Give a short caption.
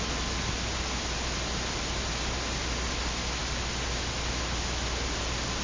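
Steady hiss of static with a low hum underneath, unchanging throughout: the background noise of the room's microphone and recording line while no one speaks.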